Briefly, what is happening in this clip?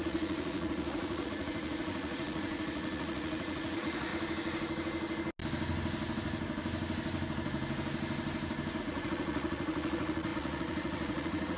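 Air compressor motor running with a steady hum, under the hiss of air from a handheld spray gun spraying paint.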